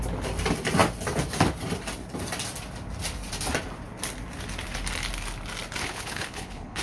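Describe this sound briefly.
Newspaper packing rustling and crinkling as items are handled and unwrapped from a box, a run of irregular crackles and rustles.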